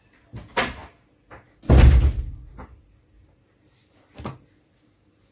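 A couple of sharp knocks of something hard, the loudest just after one and a half seconds in and dying away over about a second, followed by two faint taps.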